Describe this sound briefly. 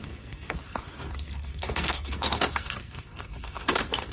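Plastic bag of an MRE flameless ration heater crinkling in scattered bursts as gloved hands press and fold it.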